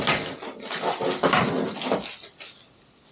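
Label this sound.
packaging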